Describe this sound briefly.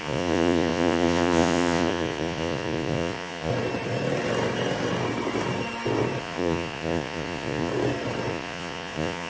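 Electric hand mixer running steadily, its beaters whipping butter and powdered-sugar frosting in a stainless steel bowl, with a steady motor whine and irregular knocking of the beaters against the bowl.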